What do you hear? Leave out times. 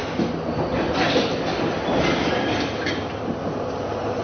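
Class S10 diesel multiple unit rolling slowly past, its diesel engine running with a steady hum that grows louder as the power car comes alongside.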